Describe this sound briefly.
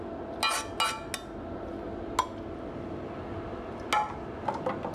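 Metal spatula scraping and clanking against a metal frying pan as stir-fried vegetables are scraped out onto a plate.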